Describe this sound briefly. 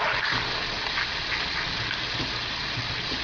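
Steady hiss of a home recording's background noise in a pause between spoken sentences.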